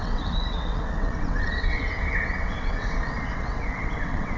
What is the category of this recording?
Soundscapes > Nature